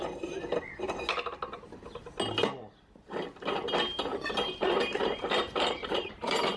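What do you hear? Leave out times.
Metal clanking and scraping from a manual tyre changer as its centre post and clamp cone are fitted to a steel spare wheel.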